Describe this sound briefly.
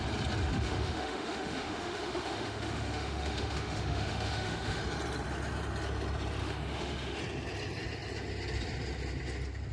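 Tractor driving a front-mounted wheat reaper through standing wheat.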